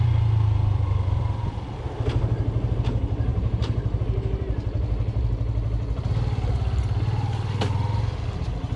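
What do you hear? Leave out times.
Yamaha FZ version 2.0's single-cylinder engine running under way, pitch rising as it is revved up through the gears several times.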